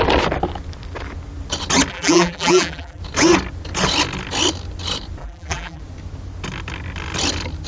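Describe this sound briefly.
Small RC servos in the Wing Dragon flying wing whirring in short buzzing bursts, about a dozen in two clusters, as the control surfaces are moved.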